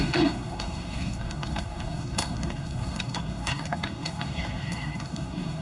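Pan sauce simmering faintly in a frying pan, with scattered small pops and ticks, while a plastic packet of Dijon mustard is squeezed into it. A low steady hum runs underneath, and a short knock comes just after the start.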